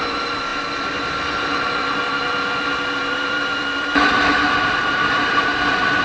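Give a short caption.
Honda VFR400R NC30's V4 engine running steadily as the motorcycle rides along, its pitch drifting slowly.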